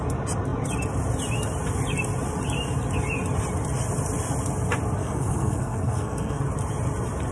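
Steady low hum of a Camp Chef pellet grill's fan running while the grill cooks, with faint bird chirps and a single click about four and a half seconds in.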